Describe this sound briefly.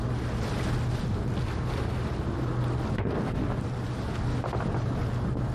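Distant aerial fireworks shells bursting: a few dull booms.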